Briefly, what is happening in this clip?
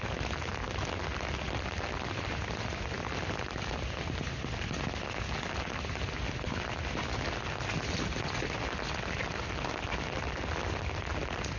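Steady rain falling, a continuous hiss dense with small drop hits.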